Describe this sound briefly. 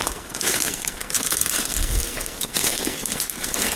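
Dry leaves and twigs crackling and rustling close to the microphone, a quick, irregular run of sharp crackles, as someone moves through dry forest undergrowth.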